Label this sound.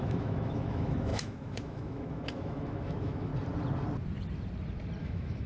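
golf club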